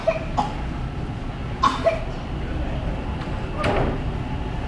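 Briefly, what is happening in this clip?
Low, steady rumble of a TTC subway train approaching through the tunnel, heard in the station's echo. Several short, sharp sounds break through it, some in quick pairs.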